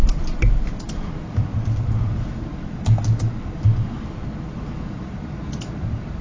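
Irregular typing on a computer keyboard: scattered sharp key clicks with soft low taps, the loudest a sharp knock right at the start.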